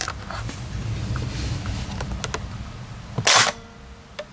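S&T Tavor TAR-21 airsoft electric gun cycling once: a single loud, sharp snap about three and a half seconds in as its spring-driven piston is released. A few light handling clicks come before it and two after.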